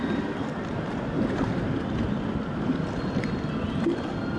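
Harbour ambience: steady wind and water noise, with a single sharp knock about four seconds in.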